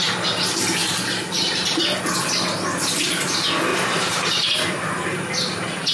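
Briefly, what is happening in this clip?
Teeth being brushed at a bathroom sink.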